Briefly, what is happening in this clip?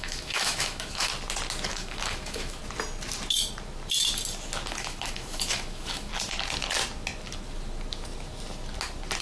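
Plastic deli-meat bag crinkling and rustling as ham slices are pulled out of it with tongs.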